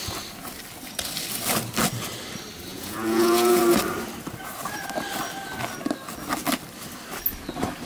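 A cow moos once, about a second long, around three seconds in. Short knocks and rustles of rope being pulled through a pack saddle come before and after it.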